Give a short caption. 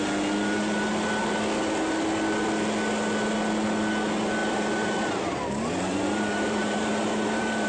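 Echo PB-580T backpack leaf blower's two-stroke engine running at high throttle with one steady pitch.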